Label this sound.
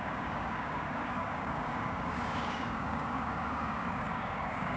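bird calls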